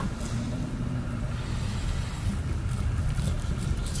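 Knife slicing through raw beef on a wooden cutting board, with a short cutting stroke right at the start, over a steady low rumble.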